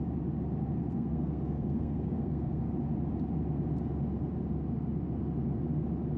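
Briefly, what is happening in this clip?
Steady, loud cabin noise of an airliner in flight, a deep even rumble.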